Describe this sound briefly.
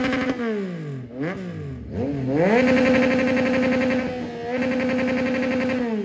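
2022 Yamaha XSR900's 889 cc inline-three, breathing through an aftermarket exhaust, being revved while parked: quick blips.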